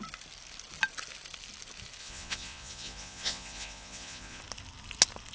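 Bacon frying in a pan over a campfire, a steady sizzle broken by a few sharp pops of spitting fat, the loudest about five seconds in.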